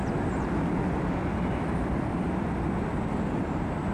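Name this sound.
jet airliner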